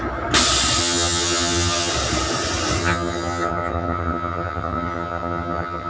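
A steady engine hum with a held high whine. About half a second in, a loud hiss starts suddenly and fades away over about three seconds, with a short click near its end.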